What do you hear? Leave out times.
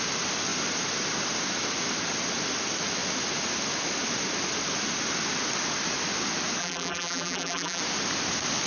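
Water pouring over a small weir, a steady rushing noise of the falling water, with a few brief faint clicks over it.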